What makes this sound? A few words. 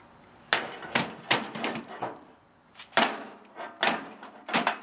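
microwave parts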